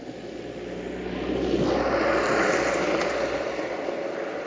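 A vehicle passing by: a rushing noise that swells to a peak about two seconds in, with a few clicks at its loudest, then fades away.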